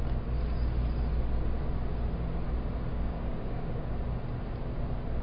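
Room tone: a steady low electrical hum and hiss from the recording, with a couple of faint clicks.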